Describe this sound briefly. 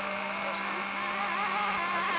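Radio-controlled car's motor whining.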